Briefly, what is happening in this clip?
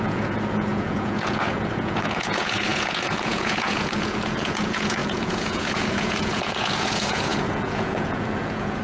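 A car tyre rolling slowly over a series of snack packs and toys and crushing them, with dense crackling and crunching over the steady hum of the car's idling engine. Several sharp cracks stand out in the later part.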